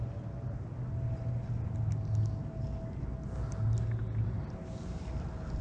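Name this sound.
ambient noise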